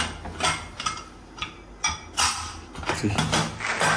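Aluminium pressure cooker being opened: a run of sharp metal clicks and clanks as the lid is twisted loose and lifted off the pot, once the cooker has finished its whistles.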